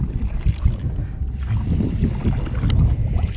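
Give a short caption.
Wind rumbling steadily on the microphone on an open boat at sea, with a few faint clicks from hands working a conventional fishing reel.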